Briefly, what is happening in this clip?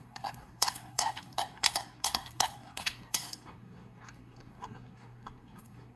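Close-up eating sounds.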